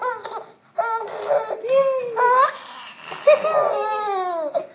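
Happy infant babbling and squealing in short high-pitched calls, ending in a long call that slides down in pitch about three and a half seconds in.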